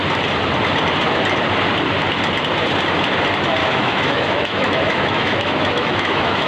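Heavy rain falling steadily on a corrugated roof and streaming off its edge: a loud, dense, even hiss.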